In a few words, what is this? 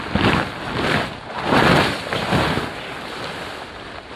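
tent fabric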